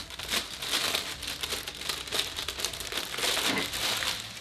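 Clear plastic garment bag crinkling steadily as it is handled and pulled open to get a shirt out.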